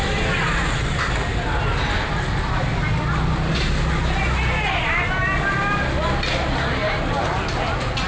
Ln., Sec., Yanping N. Rd., Datong Dist., Taipei City - Traditional markets
Datong District, Taipei City, Taiwan, 4 November 2012